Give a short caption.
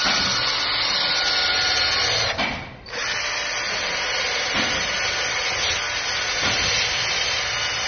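Makita cordless drill spinning a wire wheel brush against the copper header of a boiler heat exchanger, scrubbing it clean before soldering.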